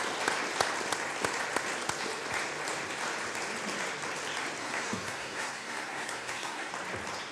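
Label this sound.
applause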